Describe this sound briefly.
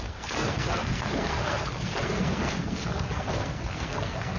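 Paddle strokes splashing in river water as an inflatable packraft is paddled away from the shallows.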